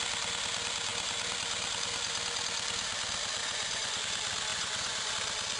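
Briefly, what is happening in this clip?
1916 Douglas lightweight motorcycle's flat-twin engine idling steadily, with a fast, even beat of firing pulses.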